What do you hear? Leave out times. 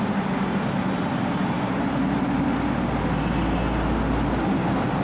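Steady rushing background noise.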